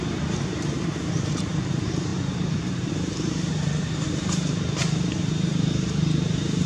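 A steady low motor hum, like an engine running, with two short sharp clicks a little past halfway.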